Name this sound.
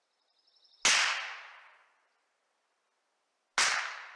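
rifle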